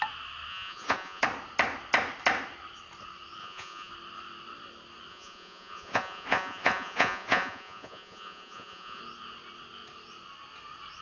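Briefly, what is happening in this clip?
Wooden mallet striking a wood chisel, chopping a mortise into a wooden board.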